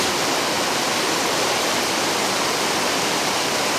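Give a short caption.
Steady, even rush of fast-flowing river water.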